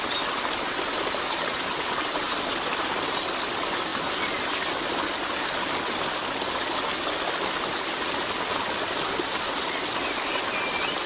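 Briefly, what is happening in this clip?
Steady flowing water of a stream, an even rushing sound.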